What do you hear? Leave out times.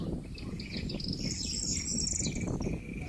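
A rake scraping and splashing through wet mud and shallow water in strokes, in two spells with a lull between them. Birds chirp throughout.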